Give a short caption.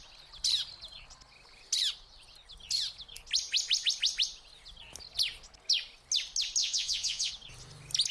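Songbird singing in rapid-fire 'tembakan rapat' style.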